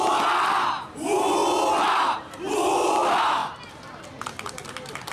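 A squad of boys shouting three loud calls in unison, each a little over a second long. The shouts are followed by a quieter patter of many sharp clicks near the end.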